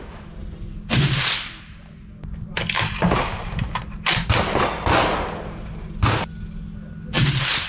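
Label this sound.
rifle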